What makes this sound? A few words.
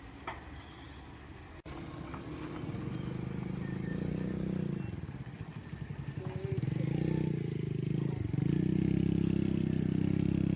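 vehicle engine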